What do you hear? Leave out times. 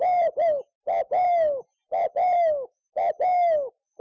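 Spotted dove cooing.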